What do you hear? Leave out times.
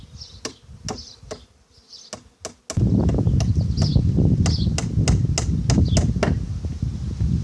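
A hammer tapping small nails into the wooden frames of a beehive swarm trap.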